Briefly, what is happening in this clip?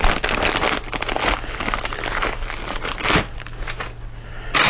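Plastic packaging crinkling and rustling as a new transfer case drive chain is unwrapped, with a few sharper crackles.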